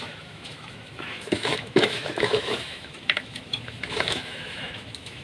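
Handfuls of wet chopped greens being scooped from a plastic basin and dropped into a steel pot: irregular soft squelches and rustles, with a few sharper knocks against the basin and pot.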